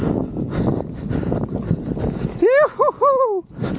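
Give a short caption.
Skis running through deep powder snow: a continuous rushing, scraping hiss with many short crunches, mixed with wind buffeting the camera microphone.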